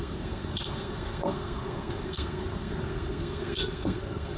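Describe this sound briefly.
Small kitchen knife cutting broccoli florets from the stalk on a plastic cutting board: about six scattered short, crisp snaps and taps.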